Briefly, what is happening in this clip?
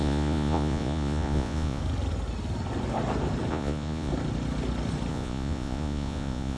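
Minibus engine running under load as it climbs a slippery, muddy dirt slope: a steady low engine drone.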